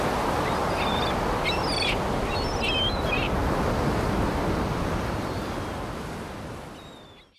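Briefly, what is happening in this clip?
Steady wash of surf.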